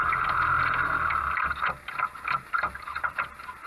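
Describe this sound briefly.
Lake water lapping and sloshing at the waterline close to the microphone, a steady low hiss with scattered small splashes and knocks.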